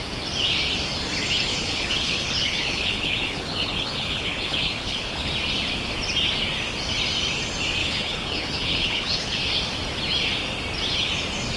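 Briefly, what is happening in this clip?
Dawn chorus of many woodland birds singing at once, a dense, steady mix of high-pitched chirps and trills, with a few faint lower single notes now and then.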